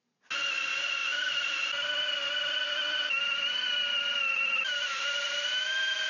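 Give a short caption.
A cordless drill with a Forstner bit boring holes in plywood.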